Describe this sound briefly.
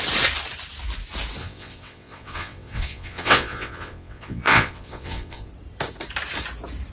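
Plastic shrink wrap being torn and crinkled off a Blu-ray case.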